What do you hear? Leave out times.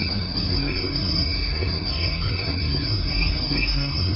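Interior of an RTS city transit bus under way: engine and drivetrain rumble over road noise.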